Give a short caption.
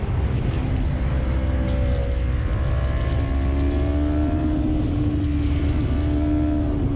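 Motorcycle engine being run hard around a tight track: its pitch climbs as it accelerates out of each corner and drops back as it slows for the next, several times over, against steady wind rush.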